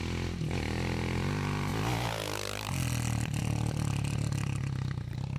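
Kawasaki KLX700R dirt bike engine revving hard under acceleration, its pitch climbing then dropping sharply about three seconds in, before the sound cuts off suddenly.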